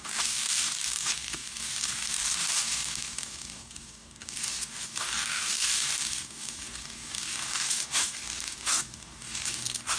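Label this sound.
slime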